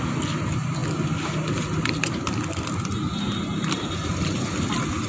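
Steady street noise with a vehicle engine running, and scattered light clicks and clatter.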